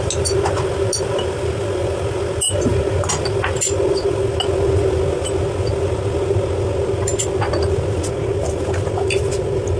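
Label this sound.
crockery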